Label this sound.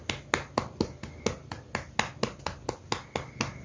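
patting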